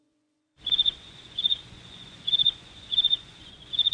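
A cricket chirping: short pulsed chirps at one steady high pitch, about one every three-quarters of a second, starting about a second in over a faint outdoor hiss.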